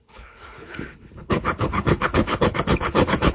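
A round scraper rubbing the latex coating off a Blazing Hot 7s scratch-off lottery ticket. The scraping comes in quick short strokes, about five or six a second, starting a little before halfway after a brief softer rustle.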